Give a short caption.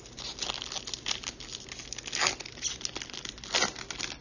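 Foil wrapper of a Topps Chrome baseball card pack being crinkled and torn open by hand: a run of crackling rustles.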